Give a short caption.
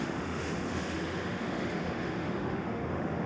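Steady background road-traffic noise.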